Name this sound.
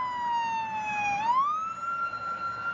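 siren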